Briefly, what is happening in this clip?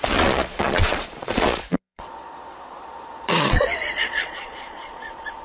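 A cat making short, rough vocal bursts, one after another, which stop suddenly.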